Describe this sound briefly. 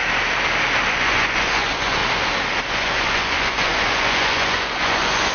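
Heavy rain pouring steadily onto a wet road surface, a dense even hiss.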